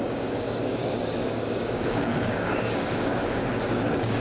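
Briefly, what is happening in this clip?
Steady engine hum and road noise of a car cruising at freeway speed, heard from inside the cabin.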